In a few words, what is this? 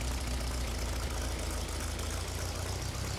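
tractor engine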